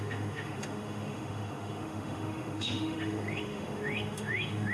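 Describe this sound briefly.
Songbirds calling.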